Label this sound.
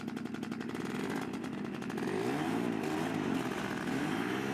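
paramotor engine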